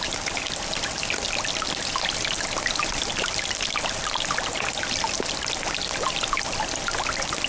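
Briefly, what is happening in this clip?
Wet snow and meltwater drops pattering steadily.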